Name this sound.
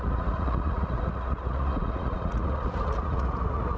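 e-bike motor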